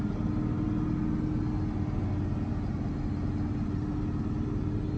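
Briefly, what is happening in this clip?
Tractor engine running steadily under load while pulling a forage harvester chopping corn for silage.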